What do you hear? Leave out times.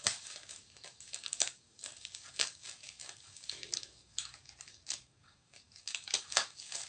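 Plastic packaging crinkling and crackling as it is handled and torn open, in irregular bursts of small crackles.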